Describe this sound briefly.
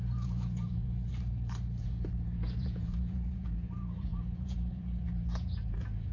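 Eating sounds of crispy rice pancake wrapped in fresh leaves, with many short sharp clicks and crunches from chewing and handling leaves. A steady low hum runs underneath.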